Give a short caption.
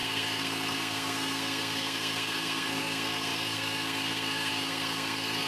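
Pressure washer running steadily, its rotary surface cleaner spraying water onto patio pavers, with a constant motor whine.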